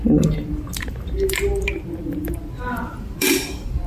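A metal spoon at an aluminium pot of water: a few faint clicks, then one sharp knock about three and a half seconds in, as a spoonful of ghee is shaken off into the water.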